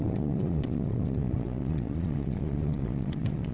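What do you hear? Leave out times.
Rain falling with long, low rolling thunder.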